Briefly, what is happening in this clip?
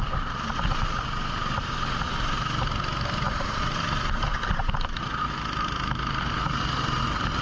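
A 14 HP rental kart engine running at racing speed, a steady engine note whose loudness rises and falls slightly with the throttle.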